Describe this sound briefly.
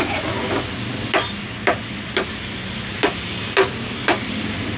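A metal spoon clinking and knocking against a frying pan as beef and onions in sauce are stirred: about twenty sharp clinks at irregular intervals, with a lull late on. Under them runs the steady bubbling of the simmering sauce.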